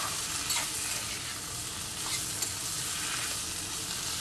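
Taro and tomato pieces in spice masala sizzling as they fry in oil in a stainless steel kadai, with a metal spatula scraping and knocking against the pan in a few separate strokes as the mixture is stirred.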